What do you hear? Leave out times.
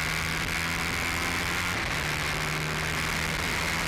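150 cc kart engine, heard onboard, running loud at high revs.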